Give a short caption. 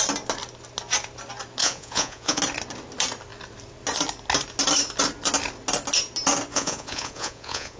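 Tin snips cutting a 0.3 mm stainless steel sheet into a strip: a long run of short, irregular metallic snips and clicks.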